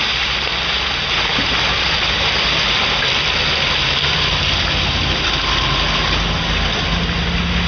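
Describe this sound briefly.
Off-road trucks' engines as a Land Rover Discovery and a Chevrolet pickup crawl through a muddy trail. The engine sound grows steadily louder as the pickup approaches, over a constant hiss of wind and tyres.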